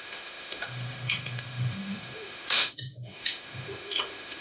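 Plastic screen bezel of a Dell laptop being pried loose by hand: faint ticks of the plastic, and one sharp snap about two and a half seconds in as a retaining clip lets go.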